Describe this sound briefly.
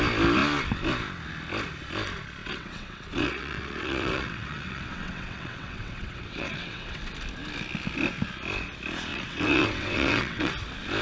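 Dirt bike engine revving up and down through the gears as it races along a rough trail, with rattling and knocks from the bike over bumps.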